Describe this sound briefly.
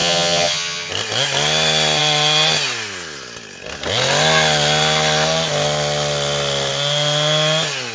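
Chainsaw fitted with a Husqvarna X-Cut chain idling steadily.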